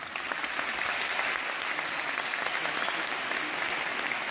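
Audience applauding: many hands clapping in a dense, steady patter that breaks in right after the speaker's words.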